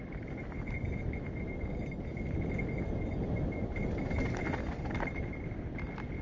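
Mountain bike rolling down a dirt trail: a steady rush of wind and tyre noise. Over it, a cheap bike bell, mounted loose on purpose, rings on and off without a break as the bike jolts. A few rattling clicks come about four to five seconds in.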